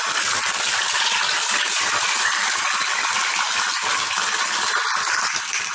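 An egg frying in hot oil in a pan, just after going in: a steady sizzle with many small crackling pops, easing slightly near the end.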